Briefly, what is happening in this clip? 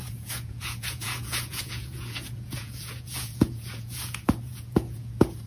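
Yellow sponges coated with Ajax powdered cleanser being squeezed and rubbed together by hand, a soft gritty scratching and crunching.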